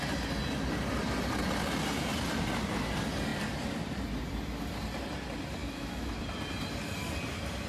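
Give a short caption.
Freight train cars rolling past close by: a steady, loud rumble and rattle of steel wheels on the rails.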